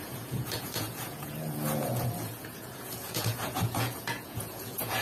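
Kitchen knife knocking and scraping on a cutting board as skin is trimmed from raw meat: faint, irregular taps, most of them bunched together in the second half. A short, low sound with a pitch is heard about two seconds in.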